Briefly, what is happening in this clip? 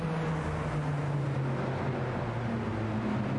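Car engines running in a road tunnel, echoing off the walls.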